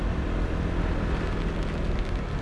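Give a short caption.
Motorcycle engine running steadily under way.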